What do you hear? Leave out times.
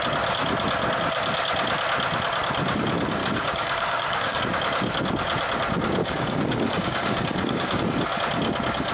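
John Deere 80's two-cylinder diesel engine running steadily under load as the tractor pulls a moldboard plow, breaking sod.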